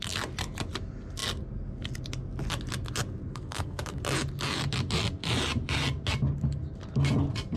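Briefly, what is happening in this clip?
Plastic protective film and tape being peeled off a trim piece and crumpled in the hand: many sharp crackles and snaps.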